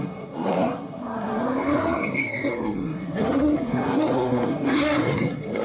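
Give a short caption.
A car doing donuts: its engine revs up and down again and again while its tires screech on the pavement.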